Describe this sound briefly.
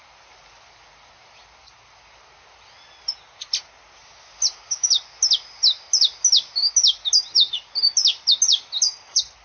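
Saffron finch (canário-da-terra) singing.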